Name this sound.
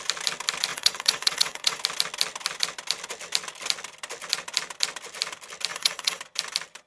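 typewriter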